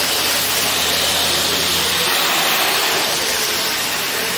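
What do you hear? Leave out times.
Loud construction-site noise: a high-pitched squealing hiss over a steady low machine hum.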